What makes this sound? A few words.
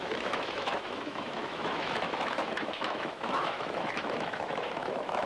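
horse hooves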